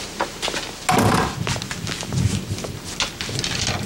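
A door shuts with a thud about a second in. Light metallic clicks follow as a door security chain is slid into place.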